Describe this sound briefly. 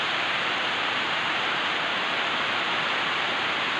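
Heavy rain pouring down steadily, an even hiss of a downpour on the yard and roofs that does not change.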